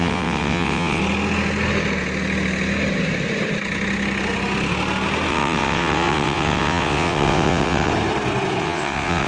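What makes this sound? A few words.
tractor engine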